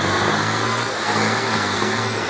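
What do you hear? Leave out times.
A coach bus engine running as the bus manoeuvres on a dirt road, its low pitch wavering up and down over heavy road and rumble noise.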